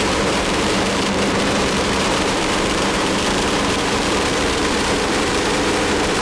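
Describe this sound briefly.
Formula 5000 racing car's V8 engine running.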